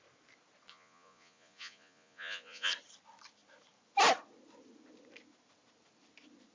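A dog barks once, loudly, about three and a half seconds in, after two softer short yelps a second or so before. Early on there is faint scrabbling of its paws on the bark of a fallen tree trunk.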